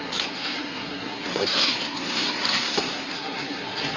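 Rustling and crinkling of packaging as boxed action figures are handled in and out of a cardboard shipping box with bubble wrap. A short sharp knock comes about three seconds in.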